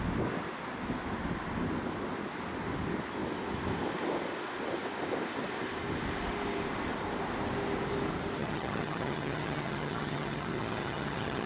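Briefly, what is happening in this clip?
Airbus A330-302's twin turbofan engines (GE CF6-80E1) on the landing rollout: a steady rushing jet noise as the airliner decelerates to taxi speed.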